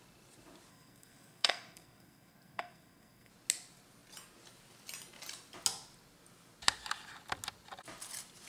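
Thin gold craft wire being cut and handled: several separate sharp snips and clicks, with light rustling between them in the second half.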